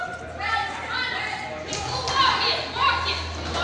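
Several people's voices talking and calling out in the background of a large indoor hall, over a steady low hum.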